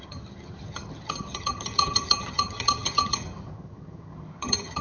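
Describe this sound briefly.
A pot of pasta water boiling steadily.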